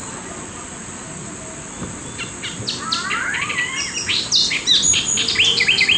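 A steady high insect buzz, with a flurry of quick bird chirps and whistled sweeps starting about halfway through.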